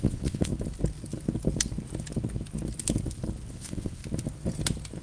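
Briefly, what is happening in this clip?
Wood logs burning in a fireplace: a low, steady rumble of flames with frequent, irregular sharp crackles and pops.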